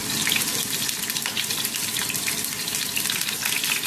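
Oil sizzling in a frying pan over low heat as pieces of spring onion fry in it, with a steady hiss and many small crackles and pops.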